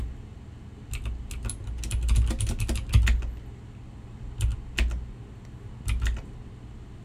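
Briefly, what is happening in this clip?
Typing on a computer keyboard.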